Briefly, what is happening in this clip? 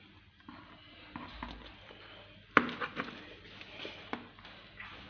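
Metal spoon cutting into a baked karantika and scraping and knocking against the metal baking tray, giving a scattering of short, sharp clicks and taps.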